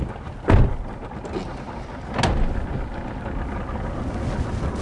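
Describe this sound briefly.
Boat outboard motor and pickup truck idling at the water's edge while the bass boat comes off its trailer.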